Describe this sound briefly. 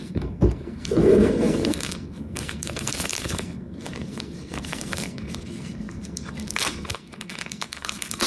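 Clear plastic packaging bag crinkling and being torn open by hand.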